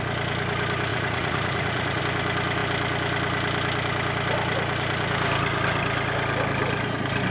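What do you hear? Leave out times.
Engine idling steadily at an even pitch.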